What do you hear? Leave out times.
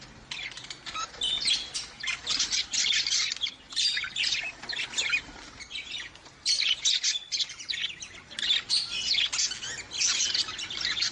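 Budgerigars chattering and warbling continuously, a dense run of quick chirps broken by squawks.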